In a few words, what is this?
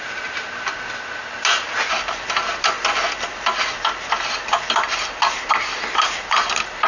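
ratchet wrench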